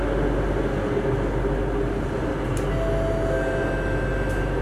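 Singapore MRT Circle Line train heard from inside the carriage: a steady rumble of wheels on rail with the motors' whine, as the train runs into a station. Two brief sharp clicks sound about two and a half and four seconds in.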